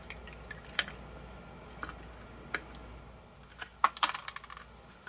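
Tongue-and-groove pliers crunching ceramic cement off the glass post of a projector lamp: scattered sharp clicks and cracks as bits break away, with a quicker run of them about three and a half seconds in.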